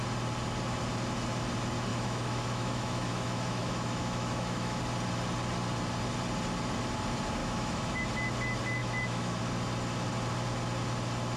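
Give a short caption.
Small airplane's engine droning steadily and loudly during a descent.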